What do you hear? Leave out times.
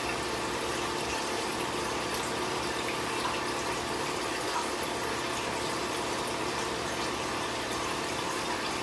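Aquarium water circulating steadily: the continuous trickle and splash of the tank's filtration, with a faint steady hum under it.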